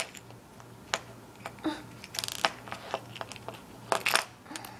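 Small plastic toys and accessories being handled on a wooden floor: irregular clicks and taps with light rustling, a cluster of louder clicks near the middle and another near the end.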